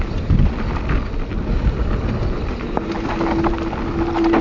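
Mountain bike rolling down a dirt trail, heard through a GoPro: wind buffeting the microphone and tyre rumble with clicks and rattles from the bike, and a steady mid-pitched whine for about a second and a half near the end.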